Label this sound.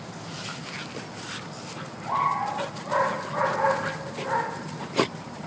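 puppy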